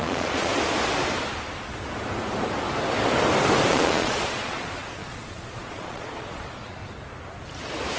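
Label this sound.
ocean waves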